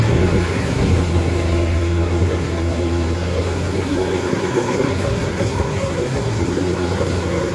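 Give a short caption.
Kubota DC-93 combine harvester's diesel engine and threshing machinery running steadily under load as it cuts a heavy crop of ripe rice.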